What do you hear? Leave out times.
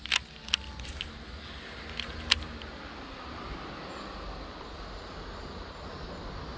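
Road traffic on a bridge overhead: a low rumble.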